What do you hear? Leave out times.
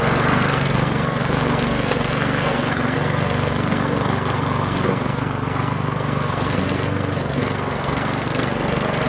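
Walk-behind lawn mower engine starting: a few clicks and short rustling attempts.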